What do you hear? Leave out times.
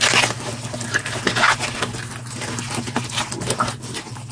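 Rubber-gloved hands working ponytail radishes through thick chili-paste seasoning in a plastic bowl: faint, scattered wet squelches and soft smacks, over a low steady hum.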